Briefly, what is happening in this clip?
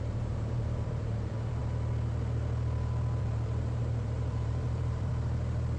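2009 New Flyer D40LFR transit bus heard from inside the cabin, running steadily with the low drone of its Cummins ISL six-cylinder diesel and a thin, steady whine from its MAN drive axle.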